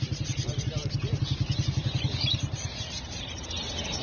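An engine running close by with a fast, even low pulse that cuts out about three seconds in, with zebra finches chirping over it.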